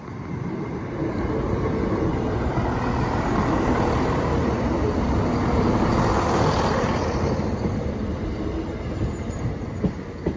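Class 170 Turbostar diesel multiple unit passing slowly over a level crossing: diesel engine running and wheels rolling on the rails. It grows louder to a peak about five and a half to six and a half seconds in, then fades as it moves away, with a few clicks near the end.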